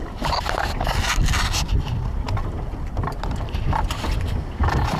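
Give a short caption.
Wind rumbling on the microphone aboard a small boat.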